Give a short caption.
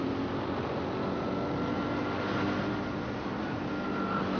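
Go-kart engine running at race pace, its pitch rising and falling with the throttle.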